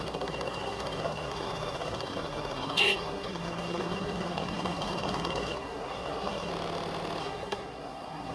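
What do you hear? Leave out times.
Car engine and tyre noise heard from inside the cabin while driving, with the engine note stepping up and down several times.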